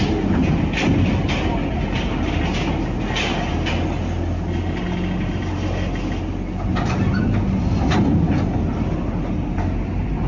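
A heavy vehicle's engine running at low revs, with scattered sharp metallic knocks and clanks over the steady engine hum.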